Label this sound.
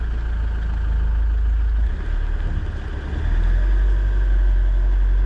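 truck engine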